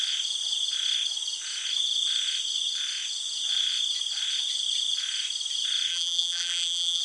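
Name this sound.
frogs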